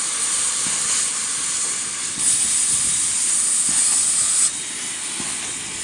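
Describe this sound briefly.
Gas cutting torch hissing steadily as its flame works on steel pipe.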